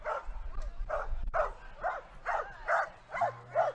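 A dog barking over and over in a steady run of short barks, about three a second.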